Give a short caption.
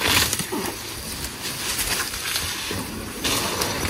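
African elephants grazing at close range.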